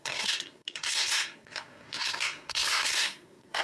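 Guns being handled: a polymer-frame pistol and an AK-pattern rifle having their actions worked, giving about five loud metallic clacks, each with a short scraping rattle.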